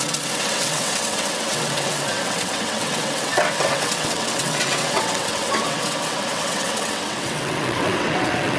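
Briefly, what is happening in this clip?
Chicken pieces coated in garlic and potato starch frying in a nonstick pan on a gas stove, sizzling steadily.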